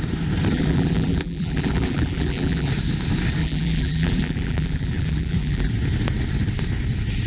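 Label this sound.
boat engine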